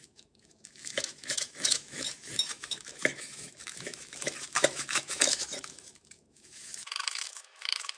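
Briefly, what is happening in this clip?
Kitchen scissors cutting through a crisp deep-fried pork loin cutlet (tonkatsu), the breaded crust crunching and crackling with each cut. The cuts come in runs with short pauses between them.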